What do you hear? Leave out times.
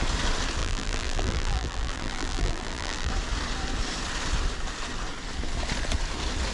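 Mountain bike riding over a trail covered in dry fallen leaves: a steady rush of tyres rolling through the leaves with small clicks and rattles from the bike, under heavy wind buffeting on the microphone.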